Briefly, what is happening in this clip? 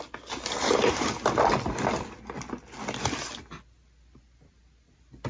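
Rummaging through craft supplies in a drawer and on a desk: a few sharp knocks of objects being moved, with stretches of rattling and rustling as things are searched through.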